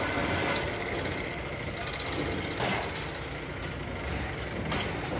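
Heavy demolition excavators at work: diesel engines running steadily under a rumble of crunching and clattering concrete and debris as their attachments break the building. A sharper crack stands out about three seconds in.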